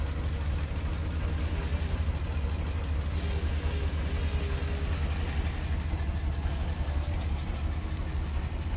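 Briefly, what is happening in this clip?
A boat engine idling steadily with an even low throb.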